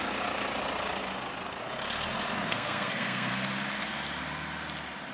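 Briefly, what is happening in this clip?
Diesel lorry engine running as the truck drives slowly past, with tyre and road noise.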